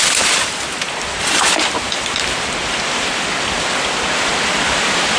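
Steady wind noise, slowly growing louder, after a short rustle at the start.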